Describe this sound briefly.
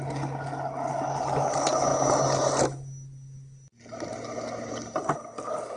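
Electric drive motor and gears of a 1/10-scale RC crawler truck whining steadily as it crawls closer.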